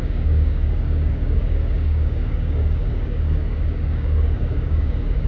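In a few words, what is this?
rumble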